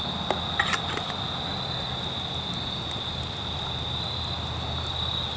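Steady, continuous trilling of crickets in an evening insect chorus, over a low steady rumble, with a few light clicks about half a second in.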